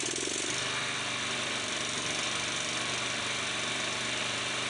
Sound effects > Other mechanisms, engines, machines
166cc gas-powered pushmower, sitting nine months, "cold" start
The same red 166cc pushmower finally gets to run, nine months later. This audio is after a slight governor adjustment and oilchange (probably unnecessary as it had only done about 10-15hrs on new SAE 30 oil nine months before). Oil had no bits or glitter, piston and sparkulator look clean. Sound is split into two parts, same takes: the first take is processed, the second is unprocessed. The LQ take is at #0:10 (technically 0:9.7).
engine, lawnmower, motor, mower, run, shutoff, start